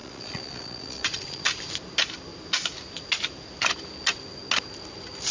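Hard stone-on-stone knocks as rocks are struck together by hand: about eight sharp strikes, roughly two a second, starting about a second in.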